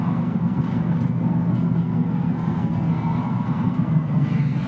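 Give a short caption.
A LAZ E301D1 trolleybus under way, heard from inside the passenger cabin: a steady low hum and rumble of the electric drive and tyres.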